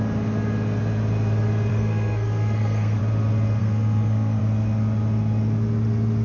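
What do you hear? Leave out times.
Blaw-Knox PF-4410 crawler asphalt paver's diesel engine running steadily as the machine drives.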